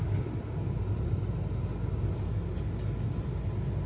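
Jandy LRZ gas pool heater running with all of its burners firing, a steady low rumble; the heater is lit and heating with its new gas valve fitted.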